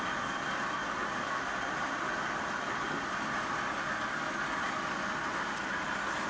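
Loud, steady rushing noise of tofu-factory machinery, with no clear beat, starting abruptly.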